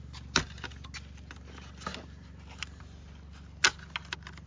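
A metal pick tool prying at the plastic locking tabs of a car dash air vent: a few sharp plastic clicks, the loudest about half a second in and just before the end, over a steady low hum.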